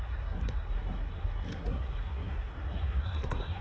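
Scattered key clicks of typing on a computer keyboard, a few keystrokes at a time, over a low steady hum.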